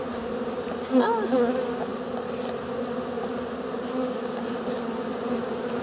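Honeybees buzzing in a package, a steady hum, with a brief wavering squeak about a second in.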